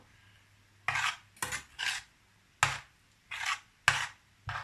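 Metal spoon stirring in a small stainless-steel saucepan, scraping against the pan in seven short strokes spaced about half a second to a second apart.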